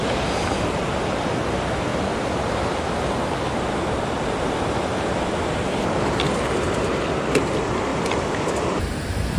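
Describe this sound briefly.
Rushing water of a mountain stream, a steady hiss, with wind rumbling on the microphone.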